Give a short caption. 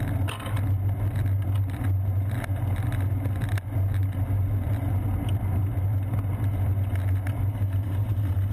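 Loud, steady low rumble of wind and road vibration picked up by a seat-post-mounted GoPro Hero 2 on a moving bicycle.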